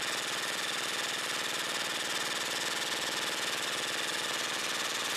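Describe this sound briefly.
Airsoft electric gun firing on full-auto in one unbroken burst, fed by a motor-driven 1200-round drum magazine: a steady mechanical buzz that holds an even pitch and level with no pause.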